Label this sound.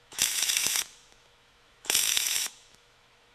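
welding arc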